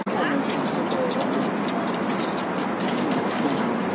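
Busy pedestrian street ambience: a steady hubbub of passers-by's voices and city noise, with no trombone or guitar playing. A short bump and cut-out in the first split second.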